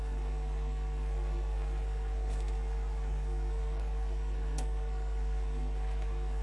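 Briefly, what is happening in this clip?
A steady low hum with a stack of steady tones above it, and about ten faint clicks scattered through it.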